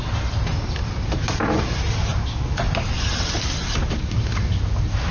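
Cloth wiping and handling noises on car window glass: light knocks and rubbing, with one brief louder squeak about a second in, over a steady low hum.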